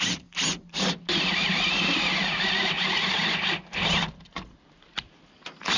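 Power drill with a 1/2-inch twist bit boring through sheet-steel truck hood, enlarging a 1/4-inch hole: several short trigger bursts, then about two and a half seconds of steady drilling, then more short bursts near the end.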